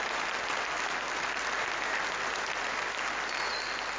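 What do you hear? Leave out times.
Audience applauding.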